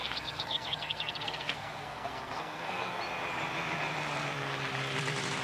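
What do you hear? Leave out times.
Motorcycle engine approaching and growing steadily louder, its pitch shifting as it comes.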